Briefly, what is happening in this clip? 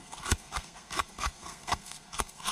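Knife blade scraping soil off the base of an orange-capped bolete's stem.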